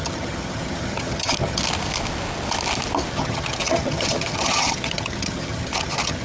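Plastic bag of Daiwa powdered hera bait crinkling and crackling in the hands as it is opened and tipped out over the mixing bowl. The rustling starts after about a second and a half and comes in irregular bursts, with one sharp crackle near the middle.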